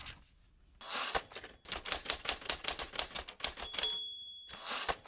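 Manual typewriter: a short rasp, then a fast run of keystrokes, the bell dinging once, and a final clatter near the end.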